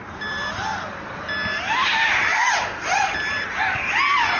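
Riot250r FPV racing quadcopter's electric motors and propellers whining as it flies, the pitch rising and falling again and again as the throttle is punched and eased and the quad sweeps past.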